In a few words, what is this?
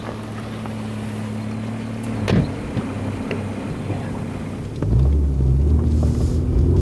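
car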